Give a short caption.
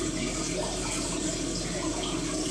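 Steady sound of running, trickling water.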